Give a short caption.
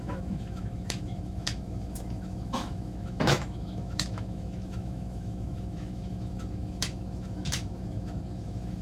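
Mahjong tiles clicking as players draw, set down and discard them on the table.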